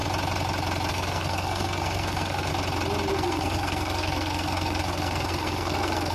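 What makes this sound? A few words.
tractor engine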